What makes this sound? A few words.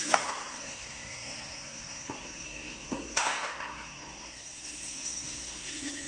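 meat halving machine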